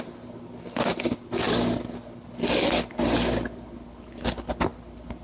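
A few short, soft rustling bursts: handling noise of the phone rubbing against the pillow and hair close to the microphone.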